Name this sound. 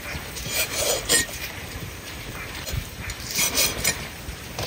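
scraping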